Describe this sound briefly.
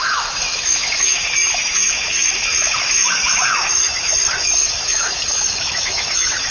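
Rainforest brook trickling and gurgling steadily.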